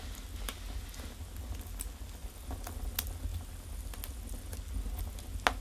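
Firewood burning in a Russian stove, crackling with a few scattered sharp pops, the loudest near the end, over a low steady rumble.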